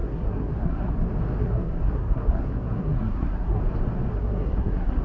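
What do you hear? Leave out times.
Steady low drone of engine and road noise inside a moving truck's cab.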